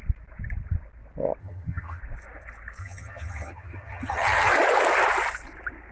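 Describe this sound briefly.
Wind buffeting the microphone at the water's edge.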